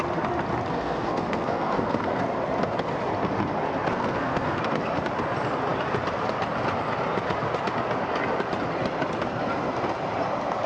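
A 10.25-inch gauge 2-4-2T steam tank locomotive running close past, followed by its train of small passenger coaches. Their wheels make a steady rolling rumble with many quick clicks over the rail.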